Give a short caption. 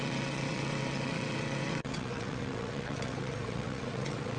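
Engine running steadily with an even, pitched hum.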